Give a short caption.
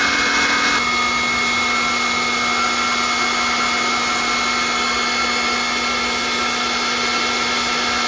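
Cordless battery blower running at a steady whine, blowing air over a drag bike's engine and radiator to cool it down.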